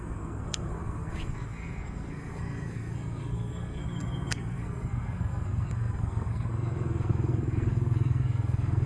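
A motorcycle engine running close by, a low rumble that grows louder over the last few seconds. Two sharp clicks cut through it about a half and four and a half seconds in.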